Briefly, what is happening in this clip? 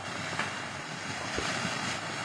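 Ground fountain firework spraying sparks.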